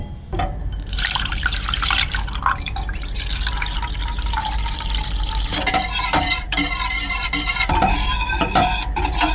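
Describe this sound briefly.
Wire whisk stirring and scraping against a stainless steel saucepan, beating liquid and instant mashed potato mix as it thickens into mash.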